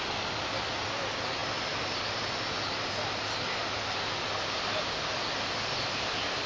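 Floodwater rushing steadily across a submerged road and into the swollen river, an even noise without breaks.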